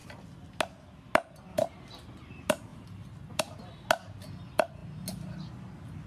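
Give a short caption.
Large knife chopping through the fins of a whole fish and striking a wooden chopping board.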